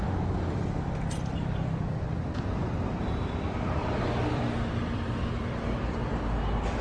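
Steady motor-vehicle noise: an engine running evenly, with a few light clicks over it.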